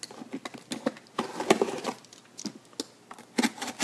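A utility knife cutting the tape on a cardboard box: irregular light scratches and clicks.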